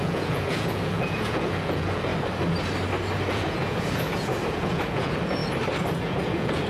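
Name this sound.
passenger train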